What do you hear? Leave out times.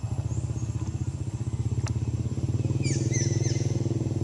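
A steady low engine rumble.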